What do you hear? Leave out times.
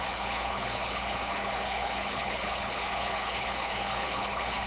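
The 5-inch muffin fan cooling a thermoelectric generator's heat sink, running on the generator's own output, and the 8,000 BTU gas burner heating the unit. Together they make a steady whir with a few faint hum tones in it.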